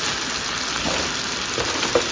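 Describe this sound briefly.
Sardines in red sauce, with sautéed garlic and onion, sizzling steadily in a hot frying pan as fresh spinach leaves are piled on top.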